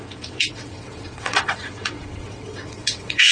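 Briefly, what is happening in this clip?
Blue slime squeezed out of the neck of a rubber balloon onto a dish of slime, making faint sticky crackles and squelches over a low hum.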